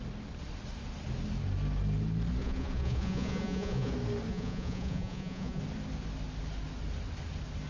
Cultural Quarter, Southampton, Southampton, Southampton, UK - fountain outside the Art Gallery
Fountain outside Southampton Municipal Art Gallery (no longer working).